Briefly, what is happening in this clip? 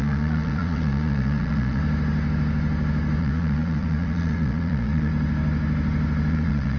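Heavily loaded Mercedes-Benz dump truck's diesel engine labouring up a steep dirt slope of loose stones.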